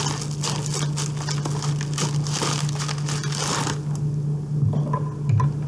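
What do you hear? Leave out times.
Plastic mailer packaging crinkling and rustling in irregular bursts as it is cut open with scissors and pulled apart to get the tape out.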